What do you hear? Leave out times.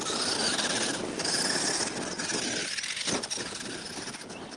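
Traxxas 1/16 Summit RC truck's brushed electric motor and gears whining with the throttle, tyres churning on dirt.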